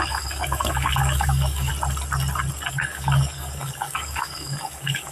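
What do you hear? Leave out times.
Chicken curry simmering in a steel kadai, the thick gravy bubbling with many small, irregular pops, over a low steady hum.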